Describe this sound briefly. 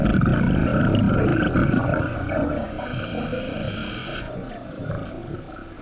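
Scuba diver breathing through a regulator underwater: a low rumble of exhaled bubbles.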